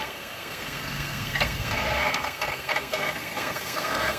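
Acura sedan's engine idling, a steady low hum.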